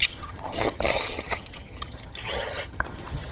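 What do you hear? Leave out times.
Close-miked eating sounds: the shell of a large raw marinated shrimp cracking and crackling as it is pulled apart by hand, mixed with biting and chewing, in many small irregular crunches.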